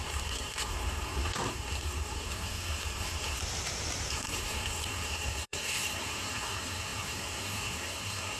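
Handling noises from seasoning meat: a few light clicks and one sharp knock about one and a half seconds in, over a steady low background hiss. The sound drops out for an instant about five and a half seconds in.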